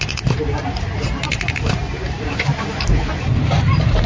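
Quick runs of sharp clicks from a pointed metal tool being twisted into a plastic bottle cap, twice, about a second and a half apart.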